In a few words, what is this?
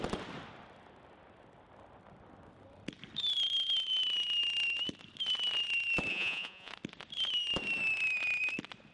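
fireworks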